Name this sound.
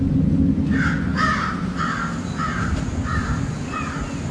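bird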